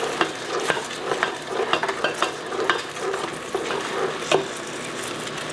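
Wooden spatula stirring blueberries and sugar in an aluminium pot, knocking against the pot about twice a second, over the steady sizzle of the simmering syrup as the berries start to burst. The stirring stops a little before the end, leaving only the bubbling.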